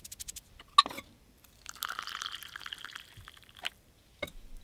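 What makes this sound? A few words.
pouring water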